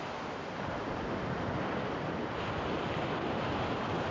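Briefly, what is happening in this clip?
Small waves breaking and washing up a sandy beach.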